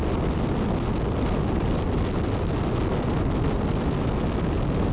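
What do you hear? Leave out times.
Wind buffeting the microphone on a Hero XPulse 200 motorcycle ridden at speed, with the engine and road noise underneath as a steady low rush.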